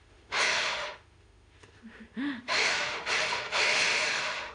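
Hand-held electric whisk (a stick blender with a whisk attachment) whipping milk and cheesecake mix in a saucepan, run in bursts: a short burst about half a second in, then a longer run of about two seconds from near the middle.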